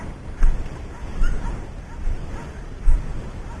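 Braque du Bourbonnais puppy giving faint, short whimpers and yips while hunting through grass, over irregular low thumps from the moving microphone.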